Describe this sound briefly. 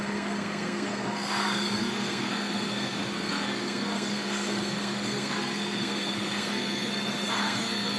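Tool-and-cutter grinder running with a steady motor hum while a carbide router bit is ground against the spinning wheel.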